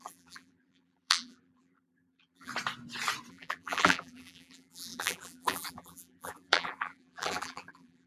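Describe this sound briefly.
A sheet of paper being folded and creased by hand.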